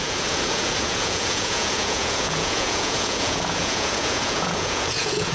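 Pacific surf breaking on a sandy beach: a steady rushing of waves that swells a little near the end.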